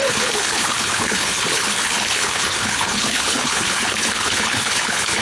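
Steady stream of water pouring from a bamboo spout into a water-filled stone basin and splashing.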